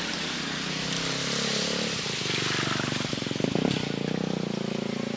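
A small engine running steadily, with an even pulsing drone that grows a little louder about two seconds in.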